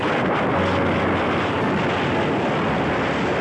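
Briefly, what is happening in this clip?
Heavy wind rush on the microphone with the running noise of a moving vehicle and its tyres on the road, a steady loud roar throughout.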